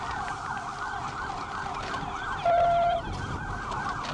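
Police patrol car siren sounding a fast yelp of about five rising-and-falling sweeps a second. About two and a half seconds in, a loud, steady horn tone sounds for about half a second over it.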